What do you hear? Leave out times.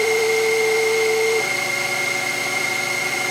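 Sherline CNC mill machining Delrin on its rotary fourth axis: a steady high whine from the spindle.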